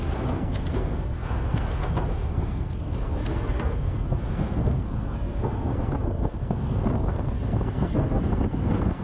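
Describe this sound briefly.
Wind buffeting a GoPro Hero 10 Black's microphone on a fat bike moving over packed snow, with scattered short clicks and rattles.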